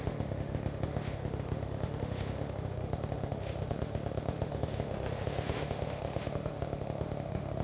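Small petrol engine running steadily, with a few sharp knocks over it.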